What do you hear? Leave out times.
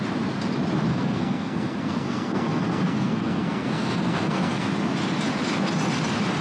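Freight train cars rolling past: a steady rumble of steel wheels on rail, with clicks from the rail joints and several brief high-pitched wheel squeals.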